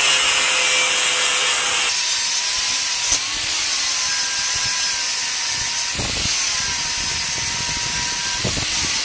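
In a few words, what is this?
angle grinder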